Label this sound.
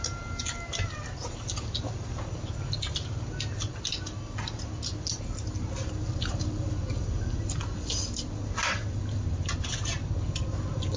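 chicken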